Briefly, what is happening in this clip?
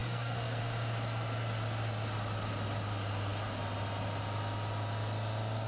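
Caterham Seven's engine pulling steadily at cruising speed, heard from the open car over wind and road noise.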